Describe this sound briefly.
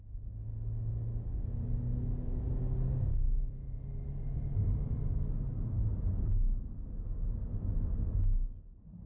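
Dacia Duster's 1.5-litre 110 hp diesel engine, heard inside the cabin, accelerating hard through the gears to about 100 km/h. The revs rise in each gear and fall back at several brief gear changes.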